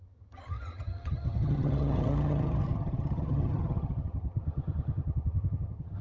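Royal Enfield motorcycle engine being started: a brief whir from the starter, then the engine catches about one and a half seconds in and settles into a steady, evenly pulsing idle.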